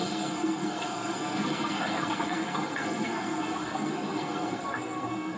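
Rushing water and bubbling from underwater diving footage, a steady wash of noise heard through a room's loudspeakers.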